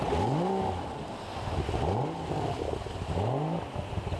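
A 50 hp two-stroke outboard driving a jet unit revs up sharply three times, about every second and a half, each time climbing then falling back, over the rush of a shallow rocky rapid. The throttle is being worked to push the inflatable jet boat up through the rapid.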